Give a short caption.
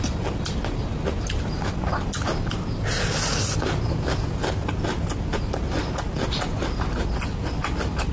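A person chewing crunchy raw vegetables close to the microphone: a steady stream of small crisp crunches and mouth clicks.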